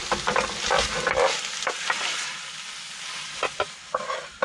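Chicken and vegetable stir fry sizzling in a frying pan on a portable gas stove, with a wooden spoon knocking and scraping against the pan. The sizzle dies away about halfway through as the pan comes off the heat, leaving a few sharp scrapes and taps as the food is scraped out onto a plate.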